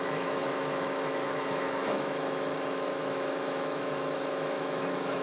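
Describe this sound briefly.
CNC turning lathe running, a steady machine hum of several held tones.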